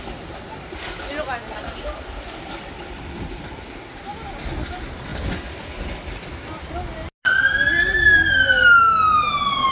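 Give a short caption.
City street traffic with a steady low engine drone from large trucks idling.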